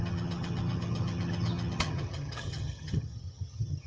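A groundnut plucking machine running with a steady hum and a fast, even ticking, which cuts off suddenly about two seconds in. A few low thumps follow.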